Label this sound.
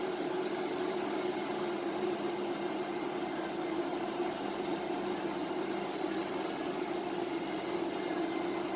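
road milling machine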